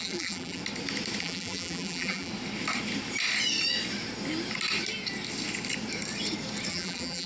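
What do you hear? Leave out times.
Slime being squished and mixed by hand in a plastic bowl, with sticky crackles and pops at irregular moments, as slime is pressed out of small plastic tubs.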